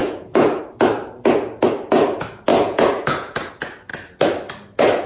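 One person clapping her hands, a steady run of single claps about three a second, each with a short echoing tail, stopping just before the end.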